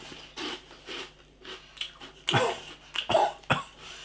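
A man giving a series of short coughs, the loudest from about halfway through, as the chilli spice of a hot jalapeno crisp catches his throat.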